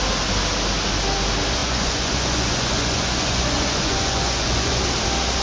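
Waterfall and swollen river rushing over rock: a steady, even rush of water with no breaks.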